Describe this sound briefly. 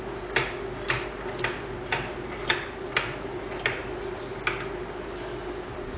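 Relays on the DMX512-controlled 8-channel relay boards clicking on and off as the controller's channel faders are moved past the switching point.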